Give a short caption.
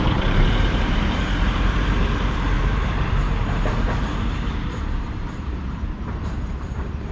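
City street traffic with a large vehicle passing.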